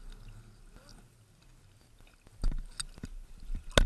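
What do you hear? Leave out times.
Muffled knocks, rattles and scrapes picked up by an underwater camera in its housing on a fishing line as a hooked cod is hauled up, with low rumbles.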